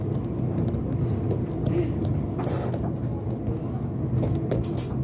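A football being kicked and thudding about on a wooden floor, with a few sharp knocks, over a steady low mechanical hum.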